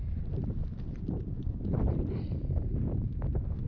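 Wind buffeting the camera microphone, a loud, uneven low rumble, with scattered small clicks and rustles over it.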